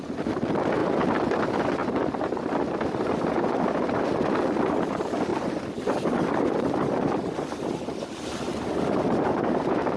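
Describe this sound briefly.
Wind buffeting the microphone over the rush of water past the hull of a boat running at speed through open sea.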